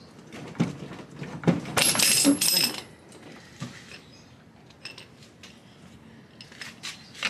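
Steel socket wrench clinking and clattering on the rear axle nut of a Yamaha NMAX scooter as it is fitted and worked, with a louder rattle of metal for about a second around one and a half seconds in. The axle nut is seized too tight to come off.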